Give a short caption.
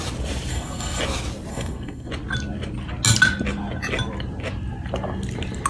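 Metal fork clinking against a salad bowl in a few sharp knocks.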